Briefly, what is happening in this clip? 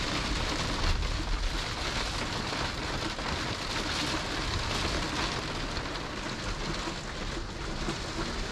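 Hail and rain pelting an RV's roof and windows, heard from inside the rig: a dense, steady clatter of countless small impacts with a low rumble underneath.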